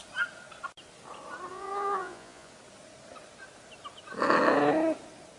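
Helmeted guineafowl calling: a short sharp note at the start, a drawn-out pitched call that rises and falls about one and a half seconds in, and a louder, harsher call near the end.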